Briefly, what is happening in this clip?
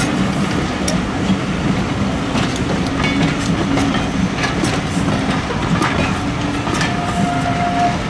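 Heritage railway passenger coaches rolling past, their wheels clicking over the rail joints again and again over a steady rumble.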